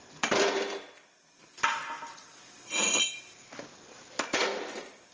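Metal utensils and dishes clinking and clattering in a handful of separate knocks about a second apart, one with a short metallic ring about two and a half seconds in.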